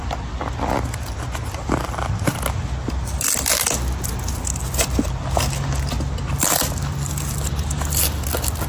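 Hook-and-loop (Velcro) straps of a bike frame bag ripping as they are pulled and pressed around the frame tube. There is a short, broken rip about three and a half seconds in and a brief one about six and a half seconds in, with light handling rustles between.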